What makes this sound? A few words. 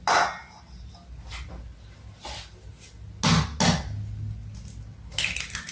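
spoon and bowl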